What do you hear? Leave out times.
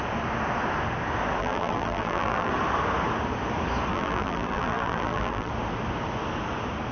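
Road traffic going by: a steady bed of road noise.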